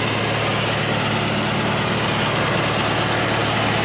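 Steady drone of an engine running, with a constant low hum that does not change in pitch or level.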